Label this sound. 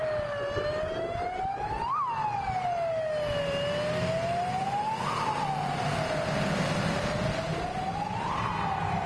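siren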